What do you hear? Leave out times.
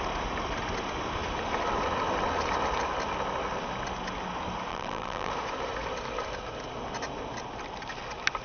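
Electric scooter in motion: small wheels rumbling and rattling over rough asphalt, with scattered sharp knocks over bumps.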